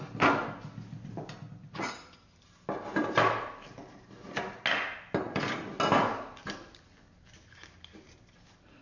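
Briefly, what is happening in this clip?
Pressed-steel toy car body and its plastic seat and windshield pieces being handled, pulled apart and set down on a workbench. This gives an irregular run of clinks, clatters and knocks with short pauses between them.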